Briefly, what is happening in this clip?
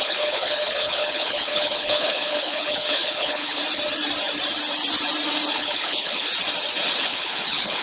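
Two router spindles of an AccTek AKM1325-2 double-spindle CNC router cutting grooves into a wooden board. The machine gives a steady, loud hissing whine.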